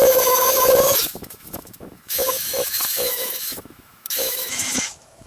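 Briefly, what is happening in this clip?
A compact trim router with a roundover bit runs in short stretches with a steady high whine, rounding over the edge of an insulation-foam seat back.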